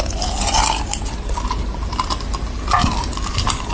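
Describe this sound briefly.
Crisp crunching and chewing of refrozen freezer frost, a dense run of rapid crackles close to the microphone.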